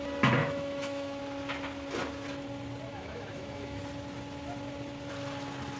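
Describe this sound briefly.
Metal pots and buckets knocking and clanking.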